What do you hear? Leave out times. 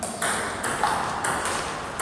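Table tennis rally.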